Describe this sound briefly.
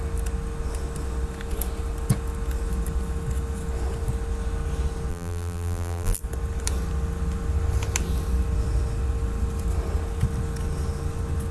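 Steady low background hum with a constant tone running under it. Over it come a few faint, scattered clicks and taps from a small screwdriver and hands working on a plastic phone casing.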